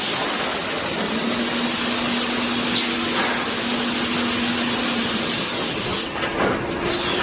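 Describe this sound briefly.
Plywood DD edge-trimming saw line running, a steady loud machine noise of saw motors.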